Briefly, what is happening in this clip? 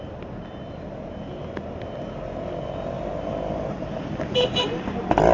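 Road traffic on a flooded street in heavy rain: auto-rickshaw and motorcycle engines under a steady hiss of rain and tyres through water.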